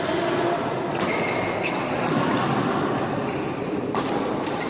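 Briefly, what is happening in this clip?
Badminton rally.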